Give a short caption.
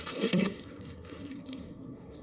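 Indistinct children's voices in the background.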